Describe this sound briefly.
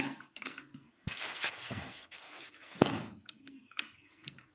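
Irregular clicks, taps and knocks from a metal pressure cooker being handled, its lid and locking handle clattering.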